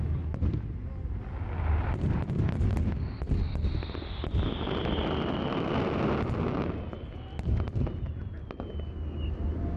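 Aerial fireworks display: shells bursting with a rapid series of bangs and crackles, densest about halfway through. A long high whistle slowly falls in pitch from about two and a half seconds in.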